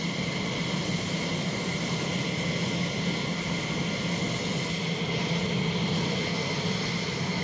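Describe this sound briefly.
An F-16C Block 52's Pratt & Whitney F100 turbofan running at ground idle.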